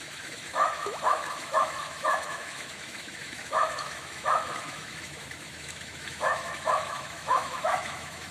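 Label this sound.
animal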